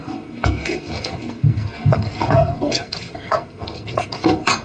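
Irregular clinks and light knocks of a bowl and utensils while paratha dough, with ghee just worked in, is mixed.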